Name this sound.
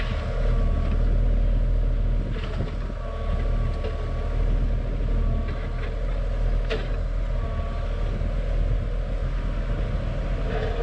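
mini excavator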